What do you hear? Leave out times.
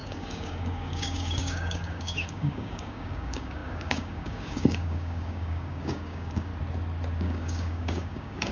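A cardboard shipping box wrapped in plastic film being handled and opened: scattered crinkles of the film, scrapes and taps on the cardboard.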